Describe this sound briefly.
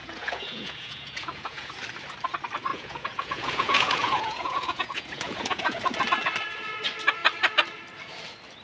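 Domestic hens clucking continuously, many short calls overlapping one another.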